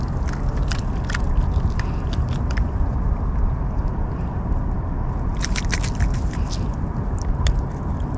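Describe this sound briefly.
Steady wind rumble on the microphone with irregular small clicks and scrapes from handling a just-landed fish and fishing tackle.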